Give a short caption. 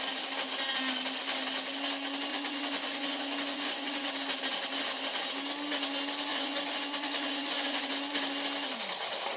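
Cuisinart DBM-8 electric burr mill grinding coffee beans on its medium setting: a loud, steady motor whir with a hum.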